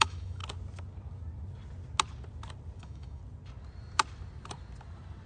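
Daisy Powerline 880 multi-pump air rifle being pumped to build air pressure for a shot. There are three sharp clacks about two seconds apart as the pump arm is worked, each followed by a fainter click.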